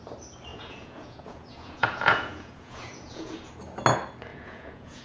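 Small glass dishes handled on a wooden tabletop: a soft clatter about one and a half seconds in and a short, sharp clink about three and a half seconds in.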